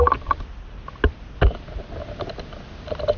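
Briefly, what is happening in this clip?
Underwater noise picked up by a spearfisher's camera as the diver moves among submerged branches.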